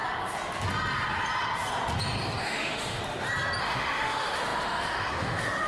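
Basketball game in an echoing gym: the ball bouncing on the hardwood court and sneakers on the floor, with shouting and chanting voices from players and cheerleaders.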